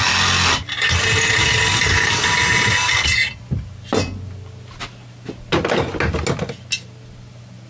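The muffler of a Husqvarna 455 Rancher chainsaw being unbolted and lifted off: loud metal scraping and rattling for about three seconds. Then several knocks and clatters as the parts are set down on the bench.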